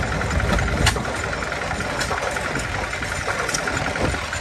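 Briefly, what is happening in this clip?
Large Fairbanks Morse hit-and-miss stationary engine running, with steady mechanical clatter and occasional sharper knocks.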